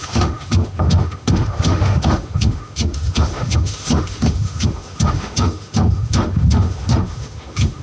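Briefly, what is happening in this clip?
Small waves slapping irregularly against the wooden hull of a small fishing boat, a quick uneven run of low knocks and splashes.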